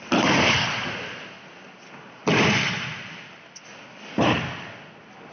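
Three loud thuds, about two seconds apart, of bodies hitting tatami mats as aikido partners are thrown and take breakfalls, each followed by a short echo.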